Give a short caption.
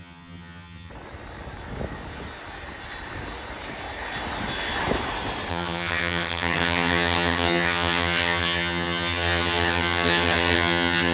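Jet airliner on final approach, a Delta Boeing 757 with gear down, passing low overhead. Its engine noise swells, sweeps down in pitch as it goes by, and leaves a heavy low rumble.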